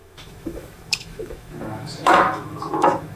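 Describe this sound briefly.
Playback of a film scene's location dialogue track.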